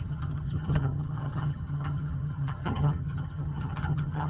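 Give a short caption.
Knocks, clicks and rustling as a driver unbuckles and climbs out of a dirt late model race car's cockpit, gripping the roll-cage tubes, over a steady low rumble.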